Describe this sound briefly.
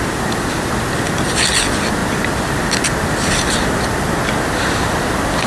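A knife and food pieces being handled on a carved wooden plate: several short scrapes and taps spread through.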